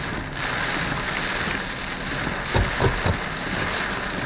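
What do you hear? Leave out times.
Steady rain and wind noise of a car driving through a tropical storm on a wet road, heard from inside the car's cabin.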